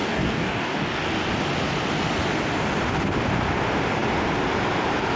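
Strong thunderstorm wind rushing steadily through trees, an even hiss with no break.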